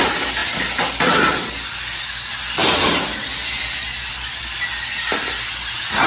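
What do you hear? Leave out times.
A VEX competition robot driving across the field, its motors and wheels making a steady whirring hiss.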